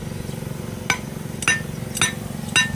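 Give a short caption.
A machete blade knocking a small stake into dirt.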